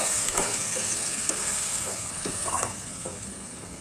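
Wet ground masala paste sizzling in hot mustard oil with fried potatoes in a kadai, as a spatula stirs it in with a few light scrapes and knocks against the pan. The sizzle slowly dies down, with one sharper spatula knock near the end.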